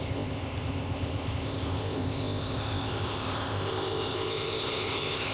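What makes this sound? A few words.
combine harvester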